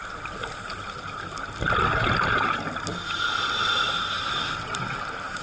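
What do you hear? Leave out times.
Scuba diver breathing through a regulator underwater.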